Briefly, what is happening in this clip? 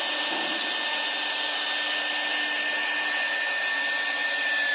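CNC router spindle whining steadily over a hiss of cutting as it engraves aluminium composite panel.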